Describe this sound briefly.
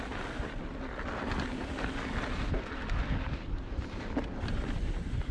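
Trek Fuel EX 7 full-suspension mountain bike ridden along a dirt trail, heard from a GoPro: wind buffeting the microphone, the tyres rolling over the ground with a steady low hum, and the bike rattling and knocking over bumps.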